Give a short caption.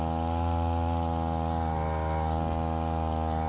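Small grass-cutter engine driving a long-tail propeller shaft on a boat, running steadily at high throttle.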